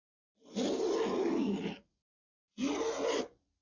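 Pencil scraping along a steel rule across a red cedar soundboard, marking a layout line in two strokes: a longer one of about a second and a half, then a shorter one near the end.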